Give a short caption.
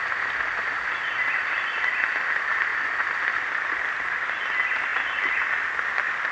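A steady chorus of frogs calling, held around one pitch.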